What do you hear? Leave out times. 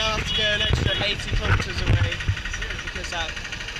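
Voices over loud roadside traffic noise from auto rickshaws and motorbikes.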